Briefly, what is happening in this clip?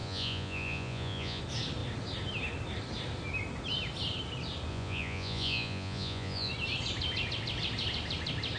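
Many small songbirds chirping and singing.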